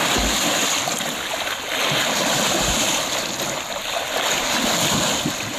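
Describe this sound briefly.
A swimmer's kicking legs and arms splashing through shallow river water, in spells of churning splashes with a few short lulls.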